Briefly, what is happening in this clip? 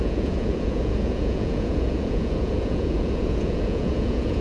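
Steady cockpit noise of airflow and engines inside a Boeing 737-800 in flight on approach.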